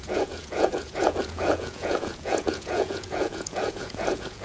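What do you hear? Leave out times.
Stone mano scraping back and forth on a stone metate, grinding anise seed by hand.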